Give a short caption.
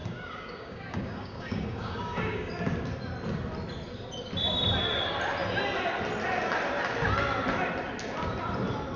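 Basketball game on a hardwood gym floor: a ball bouncing among players' voices and calls in a large gym.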